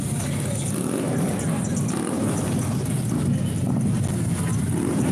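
Motorcycle engines running in street traffic, a steady low rumble, as a big touring motorcycle rides past.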